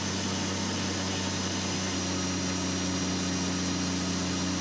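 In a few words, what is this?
magnetic drill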